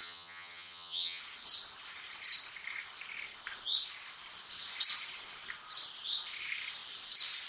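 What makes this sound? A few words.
bird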